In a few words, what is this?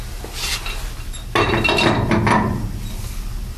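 pipe wrench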